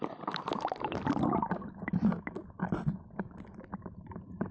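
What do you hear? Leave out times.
Muffled underwater sound picked up by a phone in a waterproof pouch: water gurgling and sloshing, with irregular knocks and scrapes as a hand moves among stones on the bottom.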